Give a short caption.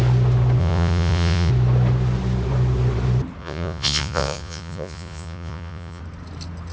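Boat engine running under way, with hull and spray noise.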